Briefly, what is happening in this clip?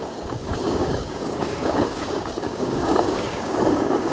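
Snowboards sliding and scraping over hard, icy snow: a continuous hiss from the edges that swells and fades as the riders carve.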